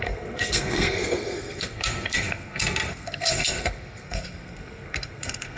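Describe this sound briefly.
Scattered light metallic clinks and clicks of hand tools and parts being handled.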